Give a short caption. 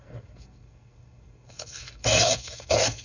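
Paper torn along a ruler's edge in three short rips.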